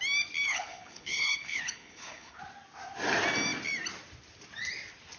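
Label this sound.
animal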